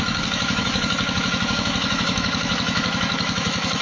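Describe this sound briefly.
Engine of a two-wheel hand tractor running steadily while it works a flooded rice paddy.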